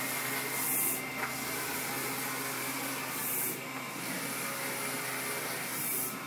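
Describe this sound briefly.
Large-format inkjet printer running while it prints a banner: a steady hum of motors and dryer fans.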